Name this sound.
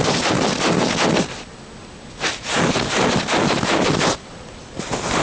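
cat scratching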